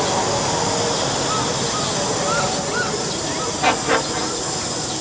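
Short animal calls over a steady outdoor background hiss: a run of quick, arching chirps about two a second, then a pair of brief squawks about three and a half seconds in and another near the end.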